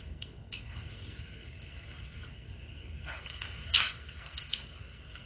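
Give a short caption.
Battery-powered toy trains on wooden track: scattered clicks and clacks of the plastic cars knocking and coupling on the wooden rails.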